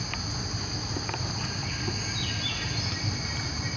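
Steady high-pitched insect chorus, a continuous buzz of crickets or cicadas, with a couple of faint clicks and a brief faint chirp past the middle.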